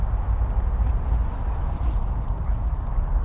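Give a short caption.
Wind buffeting the microphone with a steady low rumble and rushing, over faint, high-pitched bird chirps repeating throughout.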